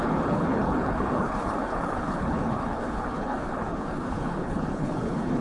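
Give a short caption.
Steady road noise from riding a bicycle along a wet city street beside car traffic, with no speech.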